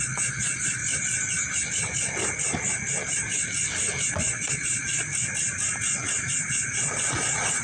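A night chorus of insects: a steady high chirring with a fast, even pulsing over it. Two sharp clicks stand out about four and a half seconds in.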